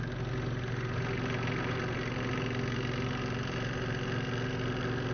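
Benchtop drill press motor running steadily at speed while a 3/16-inch bit drills out holes in a kit's project enclosure.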